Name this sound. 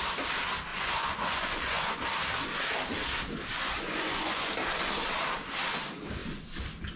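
plastering float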